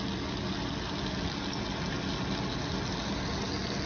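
Breaded lingcod fillets frying in olive oil in a pan, giving a steady sizzle.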